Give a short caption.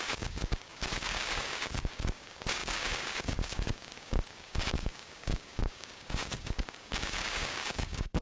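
78 rpm shellac record turning with the stylus in the lead-out groove after the last note: steady surface hiss and crackle.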